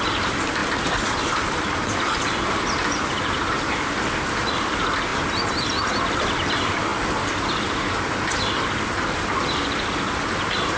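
Rain falling, a faint steady hiss with occasional drops ticking and a few bird chirps.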